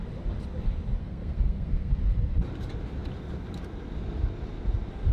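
Low, steady engine rumble, with a few faint clicks.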